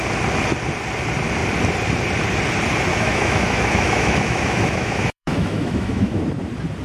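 Sea surf washing in over shallows, with wind buffeting the microphone. The sound cuts out completely for a moment about five seconds in, then carries on slightly duller.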